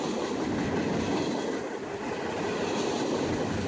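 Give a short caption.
Freight cars of an empty BNSF trash train, loaded with garbage containers, rolling past steadily, their steel wheels clacking over the rail joints again and again.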